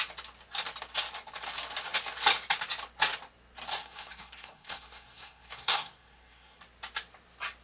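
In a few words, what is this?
drafting tools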